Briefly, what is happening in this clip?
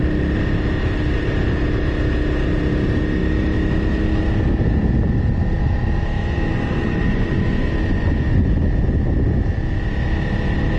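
Honda CRF300L Rally's single-cylinder engine running at road speed, with wind rushing over the microphone.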